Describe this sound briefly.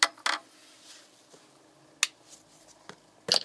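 Steel sample holder and parts of an oil-film wear-test machine being handled: sharp metallic clicks and clinks, about eight spread through, over a faint steady hum.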